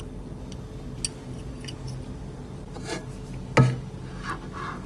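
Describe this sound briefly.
Metal chopsticks clicking against a plate and a plastic cutting board: a few separate sharp clicks.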